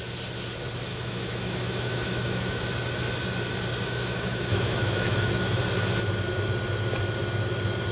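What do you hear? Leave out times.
Spice-rubbed flat iron steak sizzling on a char-grill over a steady low hum.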